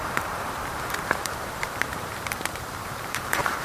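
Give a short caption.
Small campfire crackling, with sharp, irregular pops.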